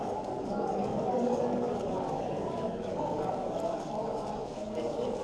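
A 7x7 speed cube being turned quickly by hand, its layers clicking and clacking in a continuous run, over a murmur of voices in the room.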